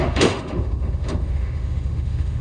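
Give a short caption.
1974 Ford F-250 engine idling with a steady low rumble.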